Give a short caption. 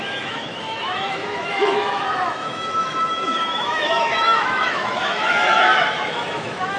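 Stadium crowd chatter, cut through by a referee's whistle.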